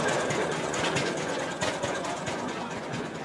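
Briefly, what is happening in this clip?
Engine running and the vehicle clattering and rattling, heard from aboard a moving open wagon ride.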